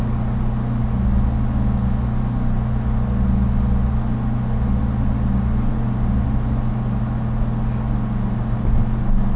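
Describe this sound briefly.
Steady low hum with a faint hiss, unchanging throughout: the background noise of the recording, with no other sound on top of it.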